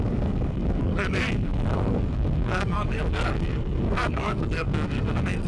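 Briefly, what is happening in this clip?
Loud wind buffeting on a helmet-mounted microphone while riding a Yamaha WR450F dual-sport bike at road speed, with the engine running under the roar.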